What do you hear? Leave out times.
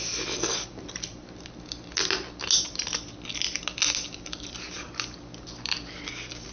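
Close-miked eating of steamed swimming crab: shell crackling and meat being bitten, sucked and chewed.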